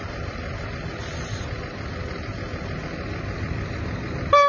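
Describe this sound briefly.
Diesel regional train departing, its engine running steadily and growing a little louder as it draws near.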